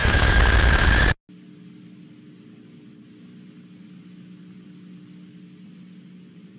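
Loud, harsh, distorted noise with a steady high whistle through it, cutting off abruptly about a second in. After a brief silence comes a faint steady hum with a thin high whine, the background noise of an old videotape recording.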